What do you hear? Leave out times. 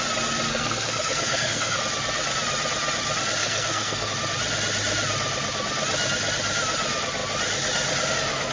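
Brass Hero steam engine spinning fast on its steam jets: a steady hiss with a high whistling tone that wavers up and down, over a low hum that shifts in pitch.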